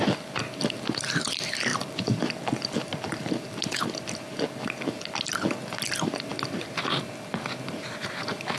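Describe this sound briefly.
Close-miked biting and chewing of a wet grey clay cube: a run of crisp crunches and softer chews.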